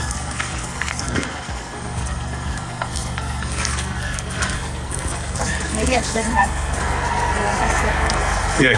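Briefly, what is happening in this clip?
Portable car-mounted camp shower running: a steady low hum with water spraying onto gravel.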